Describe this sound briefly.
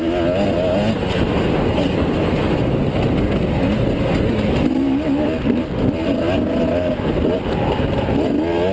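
Enduro dirt bike engine, heard close up from the bike's own handlebar camera, revving up and falling back again and again as the bike rides the trail.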